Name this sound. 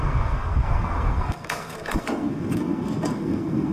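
griddle sizzle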